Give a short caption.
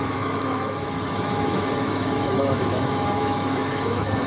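Metal lathe running, its chuck spinning while a turning tool cuts a small metal part: a steady machine hum with several steady whining tones over it.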